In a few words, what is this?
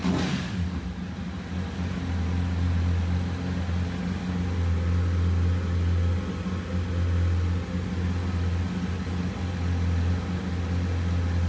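motorcycle engine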